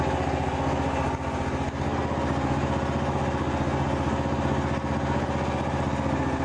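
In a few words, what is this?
excavator engine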